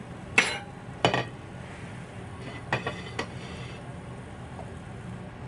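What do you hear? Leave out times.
Dishes and cutlery set down on a countertop: a bowl and a metal fork clink and knock in four short, sharp sounds.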